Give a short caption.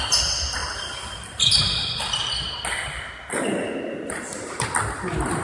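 Table tennis ball clicking off the table and the rubber bats, each hit a sharp click with a short high ring, irregular and echoing in a large hall.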